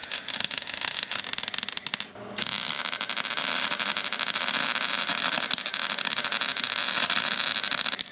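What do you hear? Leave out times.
MIG welder arc crackling steadily as a steel bar is welded onto a truck's body.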